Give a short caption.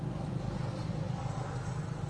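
A motor vehicle's engine passing by.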